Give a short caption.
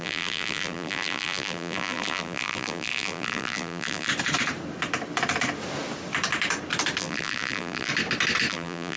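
Mechanical keyboard with vintage Cherry MX Black switches on an aluminium plate being typed on: runs of rapid keystrokes in bursts, with short pauses between them.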